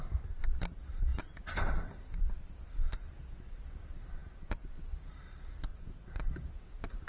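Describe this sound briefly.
Irregular sharp clicks and knocks with dull low thumps, like doors and gear being handled in a small room.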